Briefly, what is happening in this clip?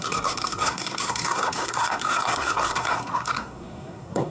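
Screwdriver undoing screws inside a Dell Optiplex 745's sheet-metal case.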